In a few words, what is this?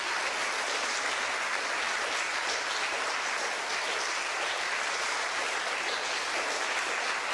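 audience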